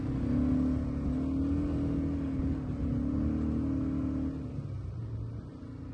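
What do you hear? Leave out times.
ATV engine running under throttle.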